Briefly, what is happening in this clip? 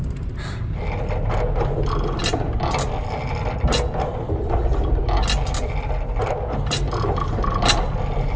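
Clockwork machinery clicking and ratcheting over a steady low rumble.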